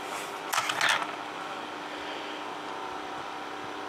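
A few sharp clicks and knocks of a plastic 00 gauge model tanker wagon being handled and set down on a wooden desk: one click a little under a second in, then a quick cluster just after, over a steady faint hum.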